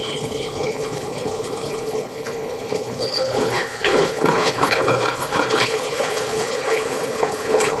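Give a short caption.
Clay cooking pot being handled: the terracotta lid scrapes and knocks as it is lifted and set back over a thick green chicken curry.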